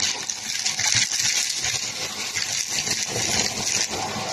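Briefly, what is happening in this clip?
Shark vacuum cleaner sucking up a pile of fluff, popcorn kernels and craft bits from carpet: a steady rush of air with constant rattling and clicking as the debris is pulled up the wand, louder in surges as it bites into the pile.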